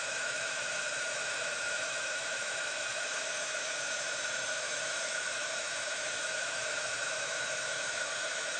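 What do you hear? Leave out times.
Handheld craft heat gun running steadily: a loud fan hiss with a steady whine, blowing hot air to melt embossing powder for heat embossing.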